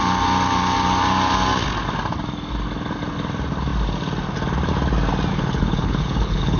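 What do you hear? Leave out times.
Paramotor engine running behind the propeller cage, its pitch sagging and climbing back several times as the throttle eases and opens.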